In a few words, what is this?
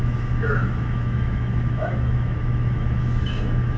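tape playback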